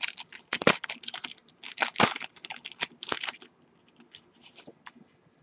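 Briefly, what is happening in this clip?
Foil wrapper of a Topps Strata football card pack torn open and crinkled by hand.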